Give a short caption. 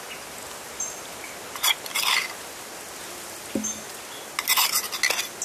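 A metal spoon clinking and scraping against a stainless steel tray and a mortar while a marinade paste is spooned onto raw chicken.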